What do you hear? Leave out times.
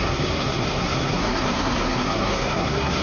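Liberty 12 water-cooled V12 aircraft engine, installed as a boat engine, idling steadily.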